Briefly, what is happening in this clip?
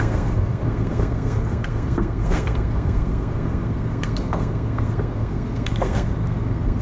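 Steady low mechanical rumble with a hum underneath, broken by a few sharp clicks and knocks.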